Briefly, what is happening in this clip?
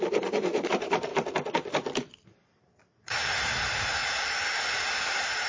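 Coping saw cutting through PVC sheet in quick, close strokes, in two spells.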